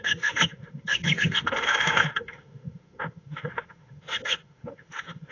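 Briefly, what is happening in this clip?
Great tit scratching and shuffling in the moss lining of a wooden nest box as it turns in the nest cup.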